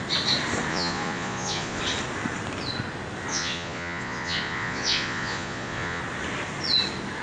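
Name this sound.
bird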